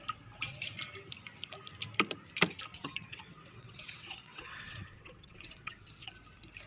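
Water poured from a plastic bottle into a shallow metal bowl, splashing and trickling, with many small sharp drips and clicks, the loudest two about two to two and a half seconds in.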